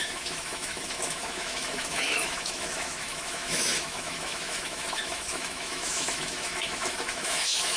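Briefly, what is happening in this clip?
Onion-chilli paste and ground spice masala sizzling as it fries in oil in a metal pan, stirred slowly with a steel ladle, with a few louder scrapes of the ladle. The masala is being fried until the oil starts to separate.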